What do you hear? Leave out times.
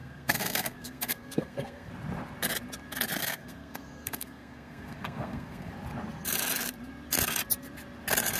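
Wire-feed welder arc crackling in repeated short bursts as a small steel piece is stitch-welded on, over a steady hum.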